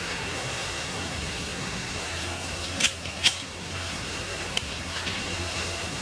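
Steady hiss and low hum of an old analog videotape recording, with two short clicks about two and a half seconds in, half a second apart.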